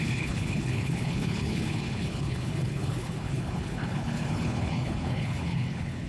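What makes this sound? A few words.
vehicle engine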